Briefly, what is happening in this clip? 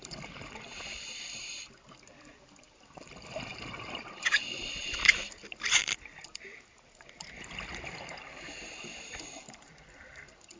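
Scuba breathing underwater through a regulator.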